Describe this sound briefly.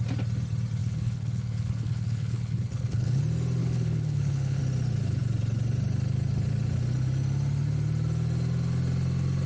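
BMW motorcycle engine idling at a stop.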